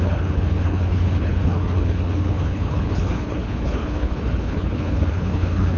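Steady low hum with a faint higher tone over an even background hiss: indoor room noise.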